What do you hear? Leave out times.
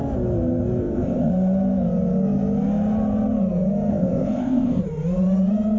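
Brushless motors of a 6-inch FPV quadcopter (T-Motor F80 Pro 1900KV on 6S, spinning Gemfan 5042 props) whining in flight, with rushing air noise. The pitch holds steady.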